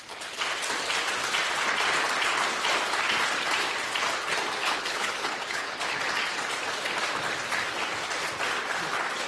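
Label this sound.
audience applause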